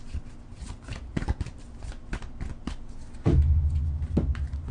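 Tarot cards being shuffled by hand: a quick run of short snapping riffles, with one loud thump about three and a half seconds in.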